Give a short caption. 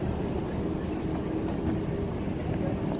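Large tour buses' diesel engines idling with a steady low hum, under scattered voices of people standing around.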